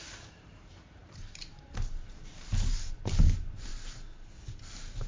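A sealed case of trading-card boxes being opened and unpacked: soft cutting and scraping sounds, then several thumps as boxes are handled and set down, the loudest a little under three and a half seconds in.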